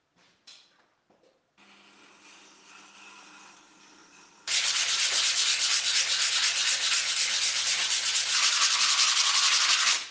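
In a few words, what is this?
sanding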